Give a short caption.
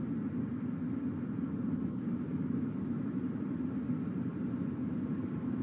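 Steady low rumble of a car driving along at a constant pace: road and tyre noise mixed with engine sound, with no distinct events.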